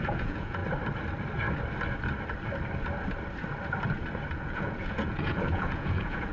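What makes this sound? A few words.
sailing catamaran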